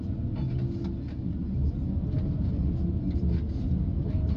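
Tigercat tracked feller buncher's diesel engine and hydraulics running steadily, heard from inside the cab, with a steady hum and scattered short knocks as the felling head works.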